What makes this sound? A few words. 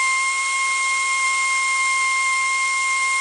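drill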